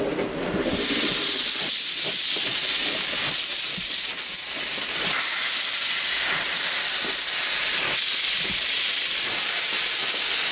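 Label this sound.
steam locomotive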